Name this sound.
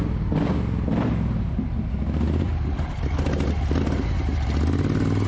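tractor engine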